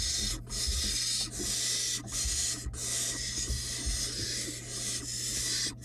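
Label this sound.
barn owl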